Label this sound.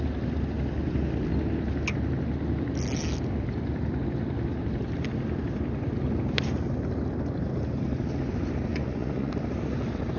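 boat engine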